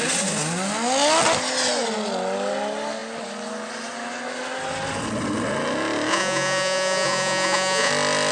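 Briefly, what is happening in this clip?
Car engines revved hard.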